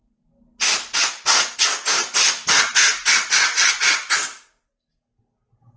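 Compressed-air blow gun hissing in a rapid string of short blasts, about three a second, starting just under a second in and stopping after about four seconds. It is blowing lacquer thinner and debris off a freshly cleaned connecting rod's bearing surface.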